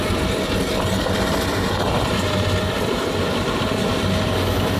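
Kubota DC-60 combine harvester's diesel engine and threshing machinery running steadily while cutting rice: a low drone with a thin whine above it, and a short burst of noise about two seconds in.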